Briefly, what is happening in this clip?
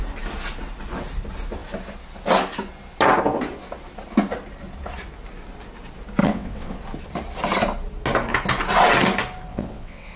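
Scattered knocks and clatters of kitchen tools being handled on a wooden cutting board: a kitchen knife set down and a stainless pineapple corer-slicer taken from its box and placed on the pineapple.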